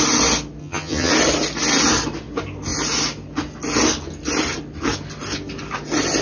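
Two people slurping spicy ramen noodles: a run of loud, airy slurps one after another, some of them overlapping.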